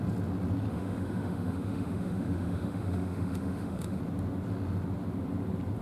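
Steady low engine drone with no change in pitch or level. A few faint high ticks sound over it.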